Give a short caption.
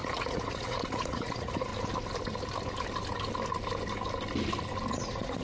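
Water running and trickling steadily through a hydroponic PVC pipe system.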